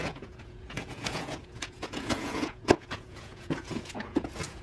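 A cardboard box being opened by hand: packing tape cut and the flaps pulled open, with irregular scraping and rustling and a sharp click about three seconds in.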